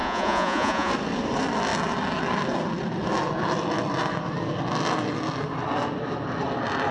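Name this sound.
jet aircraft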